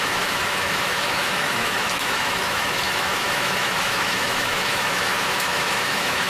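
Diced chicken and bacon sizzling in hot fat in a stainless steel pot: a steady frying hiss with a few faint pops.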